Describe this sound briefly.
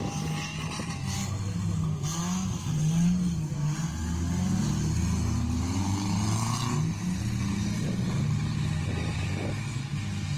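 Several motor engines running together, their pitch rising and falling unevenly as they rev.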